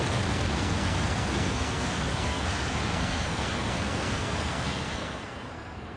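Shinkansen bullet train passing through the station at high speed without stopping: a loud, steady rush of air and wheel noise that holds for about five seconds, then falls away as the train clears.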